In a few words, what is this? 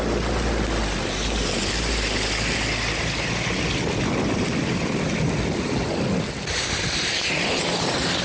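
thunderstorm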